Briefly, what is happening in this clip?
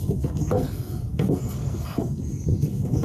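Handling noise: irregular rustling, taps and clicks as a plastic tailgate handle cover is handled at the truck's tailgate.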